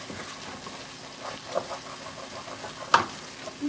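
Tomato paste and chopped tomatoes sizzling in a stainless steel pan as they are stirred, with faint scrapes of the utensil on the pan and one sharp clink of it against the pan about three seconds in.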